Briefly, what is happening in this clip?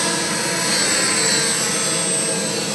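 Radio-controlled model helicopter flying overhead: its engine and rotor give a high whine that sweeps up and down in pitch several times as it manoeuvres and passes.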